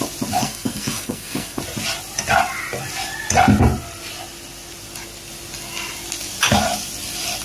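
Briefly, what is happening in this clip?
A spatula stirring and scraping a mashed boiled-egg and onion mixture around a frying pan in short irregular strokes, over a low sizzle.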